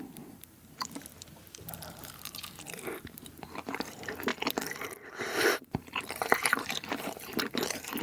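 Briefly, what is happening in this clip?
Close-miked chewing of a forkful of handmade hamburger with bacon, egg and spicy sauce: wet, sticky mouth sounds with many small clicks.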